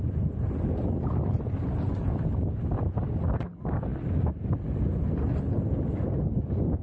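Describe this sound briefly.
Mountain bike riding fast over a rough dirt trail: steady tyre rumble and frame rattle with many small knocks, under heavy wind buffeting the microphone.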